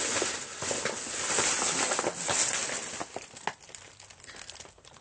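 Thin plastic carrier bag rustling and crinkling as it is handled, dying down to faint rustles about halfway through, with one sharp click.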